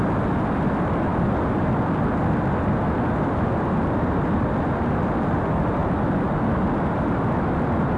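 Steady, even background noise with no distinct sounds in it.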